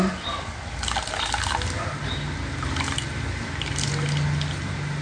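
Celery juice trickling into a plastic pitcher as the blended pulp, wrapped in a terry-cloth towel, is squeezed by hand, with the wet cloth rustling and a low steady hum underneath.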